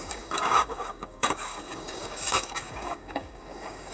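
Handling noise from a Neewer 660 LED studio light panel being turned round in the hands: soft rubbing, a few light clicks, and one sharp click about two and a half seconds in.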